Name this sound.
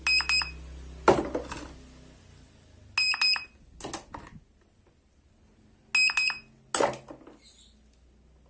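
toy scanner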